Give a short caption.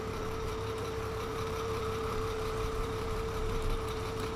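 Heavy diesel road-paving machinery (asphalt paver, dump truck and road roller) running steadily together.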